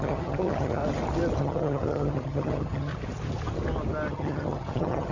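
Small outboard motor running steadily on an inflatable dinghy underway, with wind buffeting the microphone.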